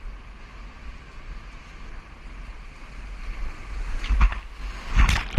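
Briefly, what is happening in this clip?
Whitewater rushing around a kayak running a high-water river rapid, heard close from the boat.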